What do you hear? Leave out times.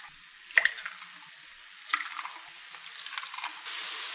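Battered chicken pieces deep-frying in a pan of hot oil.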